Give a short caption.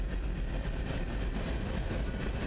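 Freight train cars rolling past.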